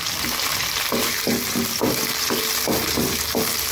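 Tomato, small onions and curry leaves frying in sesame oil in a kadai, sizzling steadily, being cooked down until the tomato turns mushy. From about a second in, a wooden spatula stirs and scrapes the pan in quick strokes, about two or three a second.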